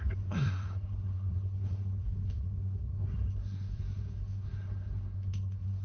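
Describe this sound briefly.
Socket ratchet clicking as a bell-housing bolt is run in, in runs of quick clicks, over a steady low hum.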